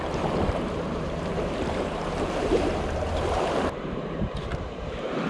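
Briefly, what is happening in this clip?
Small surf washing at the shoreline, with wind on the microphone; a steady rush with no distinct events.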